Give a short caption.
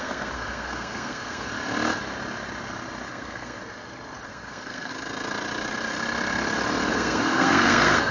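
KTM 525 EXC single-cylinder four-stroke engine running on the road, heard from the rider's own bike.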